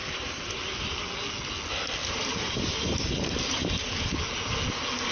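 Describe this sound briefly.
Mountain bike ridden fast down a dirt trail: tyres on loose dirt and the bike rattling and clattering over bumps, in uneven rumbling bursts.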